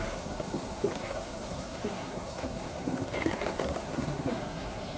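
Small clicks and taps of a chrome metal fishing rod holder being adjusted by hand, one sharper click near the end, over a steady rushing, water-like noise.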